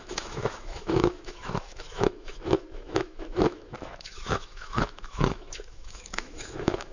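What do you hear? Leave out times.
Close-up crunching and chewing of a mouthful of sweet crushed ice, a rapid run of crisp crunches that goes on without a break.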